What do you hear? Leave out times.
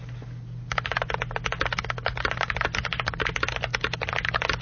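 Fast, continuous typing on a TY87 (PCL87) tenkeyless mechanical keyboard with lubed, filmed Gateron Pro Milky Yellow linear switches in an aluminium plate.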